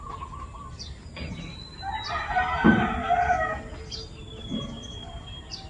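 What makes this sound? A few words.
rooster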